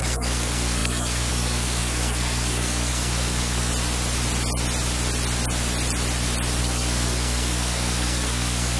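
Steady hiss with a low, even electrical hum underneath.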